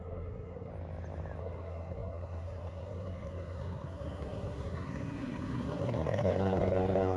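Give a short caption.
Engine and propeller of a giant-scale RC Japanese Zero model airplane running steadily on its landing approach.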